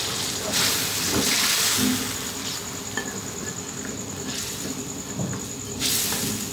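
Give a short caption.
Metal spatula stirring and scraping through a wok of simmering curry, with sizzling.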